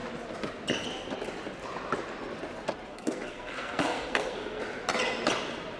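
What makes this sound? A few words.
pickleball paddle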